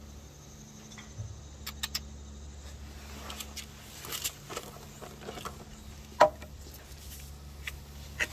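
A steady low mechanical hum, like a motor or engine running, with scattered light clicks and taps over it; the sharpest tap comes about six seconds in.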